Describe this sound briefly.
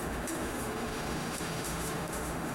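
Light metallic ticks and scraping of a steel feeler gauge blade being slid under a straight edge across an engine block's main bearing bores, checking main bore alignment. The ticks come irregularly, over a steady low hum.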